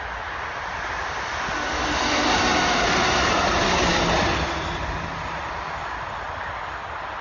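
Plasser & Theurer 09-2X track tamping machine running past on the rails. The sound of its machinery and wheels grows to a peak about two to four seconds in, then fades as it moves away.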